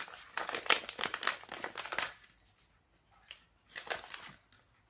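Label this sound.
plastic bag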